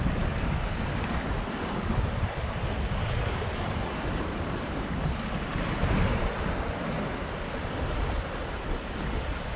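Sea surf washing steadily onto a rocky shore, with wind buffeting the microphone.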